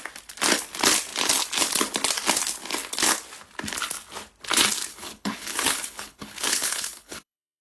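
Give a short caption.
Bead-filled clear slime being stretched, squeezed and kneaded by hand, giving loud, irregular bunches of crunchy crackling and popping.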